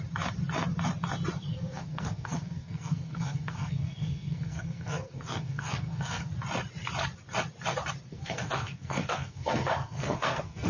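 Pencil-like sketching strokes scratching across black paper: short, irregular scrapes a few times a second, over a low steady hum.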